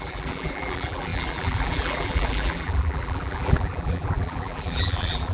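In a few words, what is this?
outdoor ambience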